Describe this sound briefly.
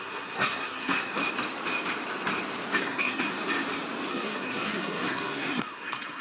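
Trams running on street track: wheels squealing on curves with high ringing tones, and clicking and clattering over rail joints and points. The sound changes abruptly several times.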